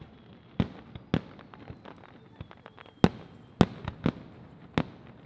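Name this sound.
fireworks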